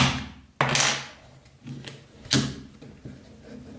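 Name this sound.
hammer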